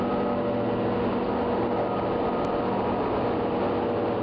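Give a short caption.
Inside a New Flyer D40LFR diesel transit bus: the diesel engine running steadily.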